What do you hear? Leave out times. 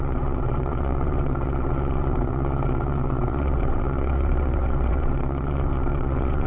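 Trail motorcycle engine idling steadily close by, an even unchanging running note.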